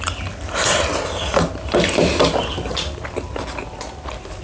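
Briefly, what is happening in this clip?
Two people eating mutton biryani by hand: chewing and mouth sounds, with many small wet clicks and smacks. One louder click comes late on.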